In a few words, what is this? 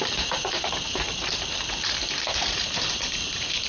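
packaging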